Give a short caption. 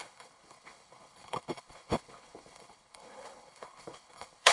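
Plastic prying tool scraping along the seam of a Dell Inspiron 15-5000 laptop's base cover, with irregular sharp plastic clicks as the cover's snap clips work loose.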